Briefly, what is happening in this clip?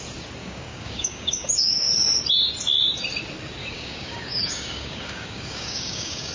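Rainforest ambience.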